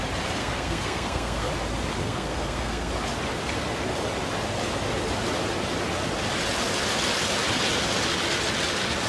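Automatic car wash tunnel running: water spraying and pouring steadily over a car as it passes through the wash curtains. The spray hiss grows brighter and louder about six seconds in.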